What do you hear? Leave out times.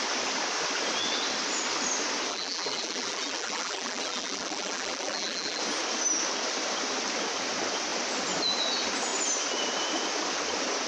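Steady soft hiss with a few short, high bird chirps scattered through it.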